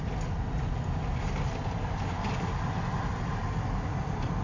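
A car driving at steady speed, heard from inside the cabin: a continuous low rumble of engine, tyres and road.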